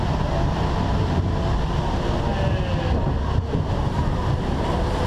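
Log flume boat climbing on a lift conveyor: a steady mechanical rumble and clatter under the boat, with running water.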